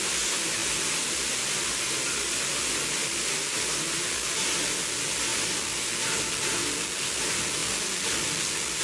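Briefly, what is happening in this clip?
Steady FM receiver hiss from a software-defined radio tuned to 94.2 MHz, with faint tones barely showing through. The weak France Musique signal, reflected off an approaching airliner, is not yet strong enough to quiet the noise.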